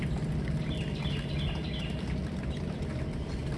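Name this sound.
songbird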